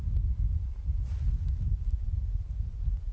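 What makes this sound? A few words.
bird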